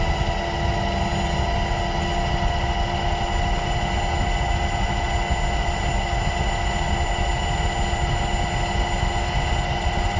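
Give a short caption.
Aircraft engine noise heard from inside the cabin.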